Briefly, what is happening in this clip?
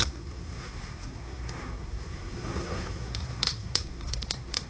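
Close-miked crackling clicks and scratches from a makeup brush and a mascara spoolie worked near the microphone.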